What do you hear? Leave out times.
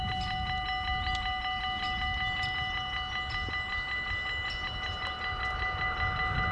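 Level-crossing warning bells ringing rapidly and without a break while the crossing lights flash and the barriers lower to warn of an approaching train.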